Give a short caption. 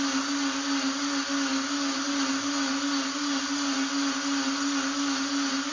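Countertop blender puréeing hot sweet potato soup. The motor runs at a lower speed.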